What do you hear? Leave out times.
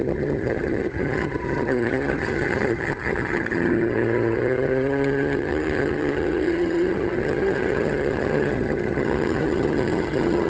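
In-car sound of a TVR Tuscan Challenge race car's 4.5-litre AJP V8 at racing speed.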